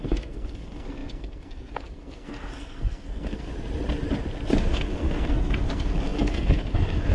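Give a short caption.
Mountain bike running down a dirt trail: tyres rolling over the ground and the bike rattling with many short knocks over bumps, over a low wind rumble on the microphone.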